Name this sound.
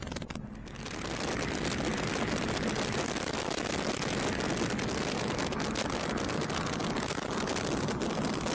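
wind noise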